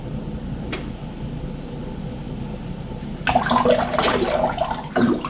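Warm water from a rubber bulb ear syringe being squirted into the ear and streaming back out, splashing into a bathroom sink for about a second and a half a little after halfway through, with a short second splash just after.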